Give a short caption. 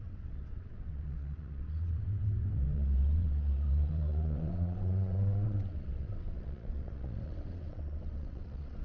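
Steady low street-traffic rumble.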